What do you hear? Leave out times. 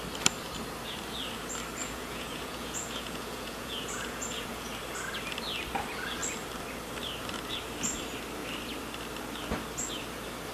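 A swarm of honey bees buzzing steadily as they fly in and out of a hollow oak tree, with scattered short high chirps over the hum.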